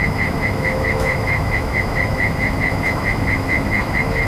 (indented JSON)
{
  "title": "Currumbin QLD, Australia - Sounds of the night",
  "date": "2015-03-27 18:45:00",
  "description": "This was recorded in my garden on a warm night in March. The sun had set. We live in between a creek and hinterland and also close to an airport. Crickets, dogs barking, planes, traffic, geckos, someone in the house typing on their laptop. Recorded on a Zoom H4N.",
  "latitude": "-28.14",
  "longitude": "153.48",
  "altitude": "5",
  "timezone": "Australia/Brisbane"
}